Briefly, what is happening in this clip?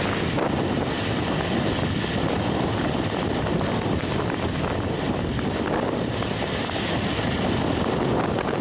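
Steady wind buffeting the microphone of a handheld camera moving along a road, with a few brief knocks from handling.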